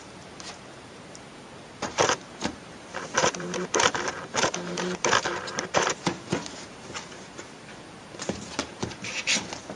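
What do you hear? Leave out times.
Kitten and owl scuffling in play: quick taps and scratchy scrapes of claws and feet, coming in bursts with short quiet pauses between.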